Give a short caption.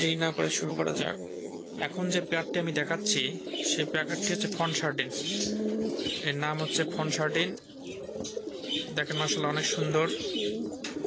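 Satinette pigeons cooing in a loft, many low coos overlapping almost without pause.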